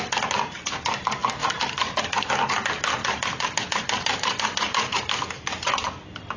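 Raw eggs being beaten by hand with a metal utensil in a small ceramic bowl: rapid, even clicking of metal against the bowl that stops about six seconds in.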